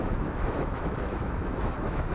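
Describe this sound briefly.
Wind blowing over the microphone of an electric bike riding at freeway speed: a steady, dense rumble with the noise of surrounding traffic mixed in.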